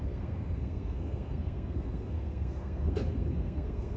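Steady low rumble of outdoor background noise, from wind and road traffic, with no clear single event.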